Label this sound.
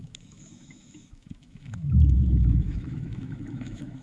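diver breathing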